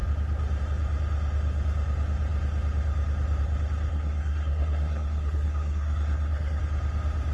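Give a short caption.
1974 GMC two-ton grain truck's engine running steadily at idle, a constant low hum, while it powers the hoist that raises and lowers the grain box.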